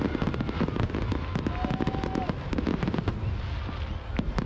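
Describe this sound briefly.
Large aerial fireworks display bursting without a break: a dense run of bangs and crackles over heavy low booms of the shells.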